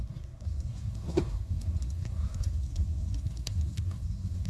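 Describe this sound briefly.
Campfire of dry twigs and branches crackling.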